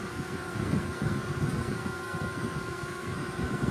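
Steady hum of a running fan in a small room, with irregular low rumbling from air or handling on the phone's microphone.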